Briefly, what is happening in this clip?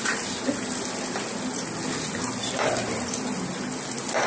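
Raw rice and lentils being scooped by hand into hot mustard oil in an aluminium pressure cooker: a steady hiss as the grains sizzle and fall into the pan.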